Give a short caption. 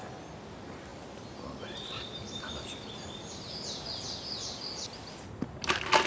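Several loud bursts of rustling handling noise.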